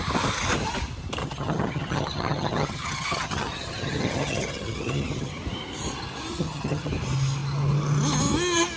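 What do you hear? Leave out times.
Radio-controlled cars driving hard: electric motors whining and changing pitch as they speed up and slow down, over tyre and dirt noise, with a few sharp knocks.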